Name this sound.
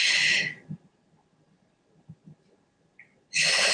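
breathing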